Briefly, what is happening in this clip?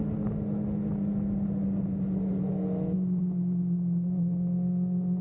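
Superbike engine running at steady cruising revs.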